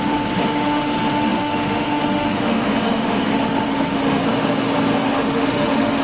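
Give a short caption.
Ernault Somua Jupiter 830 engine lathe running with its spindle and chuck turning: a steady mechanical running noise with a whine that comes and goes.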